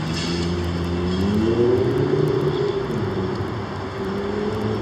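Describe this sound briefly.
HPI RS4 Sport 3 Flux electric RC touring car driving on rough asphalt.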